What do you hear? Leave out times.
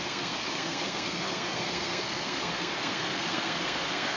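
Mountain stream water rushing steadily over a two-tiered sliding cascade on bare bedrock slabs, an even hiss of falling water.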